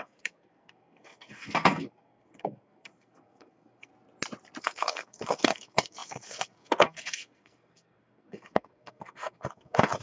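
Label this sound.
plastic wrapper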